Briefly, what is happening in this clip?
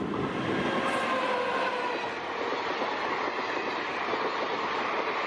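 Passenger train passing close by at speed, hauled by a WAP-7 electric locomotive. As the locomotive goes by, a whine drops in pitch.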